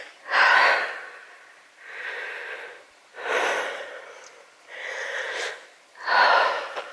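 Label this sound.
breathing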